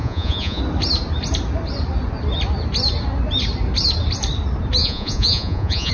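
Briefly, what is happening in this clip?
Brown-eared bulbul calling in repeated bouts of quick, sharp high notes, with pauses between the bouts.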